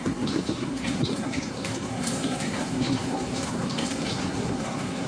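Chop suey vegetables and broth simmering in a pan while a spatula stirs them, a steady bubbling with scattered clicks and scrapes of the spatula against the pan and one sharper knock about a second in.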